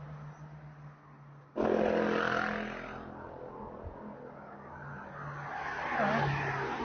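Cars driving past on a street, tyre and engine noise: one passes loudly about one and a half seconds in and fades away, then another approaches and swells near the end.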